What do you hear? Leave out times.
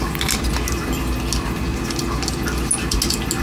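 Scattered light clicks and taps of small metal clock parts against a polished agate slice as a brass hex nut is fitted onto the clock movement's threaded shaft by hand.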